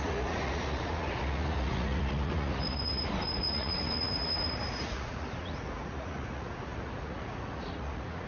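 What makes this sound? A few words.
traffic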